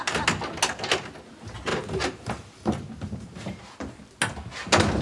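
Door sounds: a run of irregular knocks and clatters, with a louder thud near the end as the door is opened.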